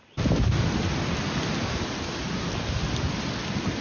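Steady rushing noise with a low rumble underneath, starting abruptly about a third of a second in after near silence.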